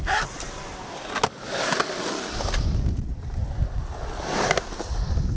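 Skateboard wheels rolling over concrete, a low rumble that grows loud from about halfway through, after a few sharp clacks of a board striking the concrete in the first two seconds.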